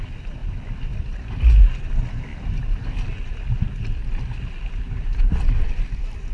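Kayak moving through moving water, with paddle blades dipping and splashing about every couple of seconds over a steady low rumble. A heavier thump comes about one and a half seconds in.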